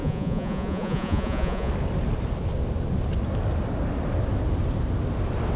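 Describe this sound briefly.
Shallow surf washing up and over the sand, rising and falling as each wave comes in, with wind buffeting the microphone in a steady low rumble.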